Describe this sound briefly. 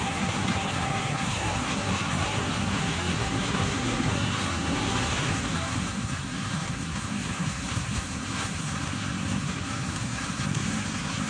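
New Holland tractors' diesel engines running steadily at work in a sugar-beet harvest.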